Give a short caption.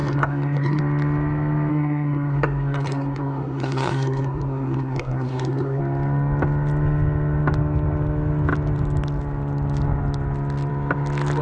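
Motor of a small wooden boat running steadily under way: one continuous low drone whose pitch wavers slightly, dipping and recovering near the three-quarter mark. Brief sharp knocks and cracks come and go over it.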